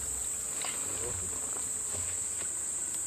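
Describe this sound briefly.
Steady high-pitched drone of insects, with a few faint clicks and knocks over it.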